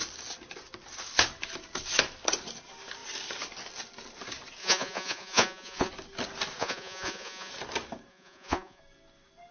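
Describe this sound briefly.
Cardboard and plastic packaging of a Pokémon Dragon Majesty collection box being torn and pulled open: a busy run of crinkling, ripping and sharp clicks.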